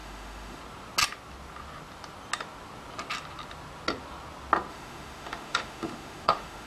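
Irregular light metal clicks and taps, about nine of them, the sharpest about a second in, as a motorcycle's fuel pump and tachometer drive assembly is handled and fitted by hand against the engine case.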